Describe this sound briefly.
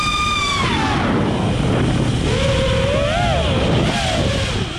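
FPV quadcopter's motors and propellers whining, the pitch climbing and dropping with the throttle as it flies.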